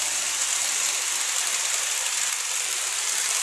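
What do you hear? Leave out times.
Model railway train running on its track: a steady hiss of wheels and motor while it passes close.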